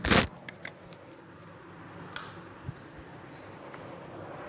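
Handling noise from a phone being grabbed and moved: a loud knock about half a second in, then a few lighter clicks and rubbing over a low room hum.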